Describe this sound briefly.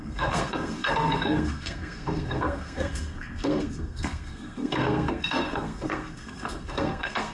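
Steel camshaft being drawn out of an engine block by hand.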